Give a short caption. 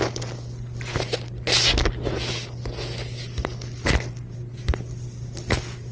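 Irregular sharp clicks of fingers tapping a smartphone's touchscreen.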